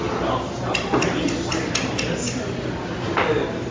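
Dishes and cutlery clinking and clattering, with a murmur of voices behind. There are several sharp clinks, about one, two and three and a half seconds in.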